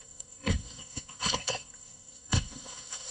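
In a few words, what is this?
hoe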